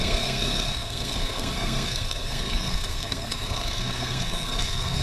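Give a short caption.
Engine of a two-wheel-drive off-road motorcycle running under way, its level rising and falling with the throttle.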